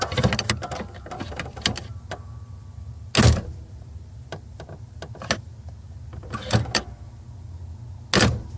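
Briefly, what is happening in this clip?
Automatic transmission gear selector of a 2002 Mercury Sable being shifted between positions.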